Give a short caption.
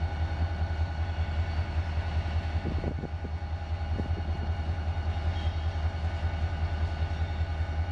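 CSX diesel locomotive idling loudly, a steady low rumble with a steady whine above it, while the cars of a passing freight train roll by with clicking wheels.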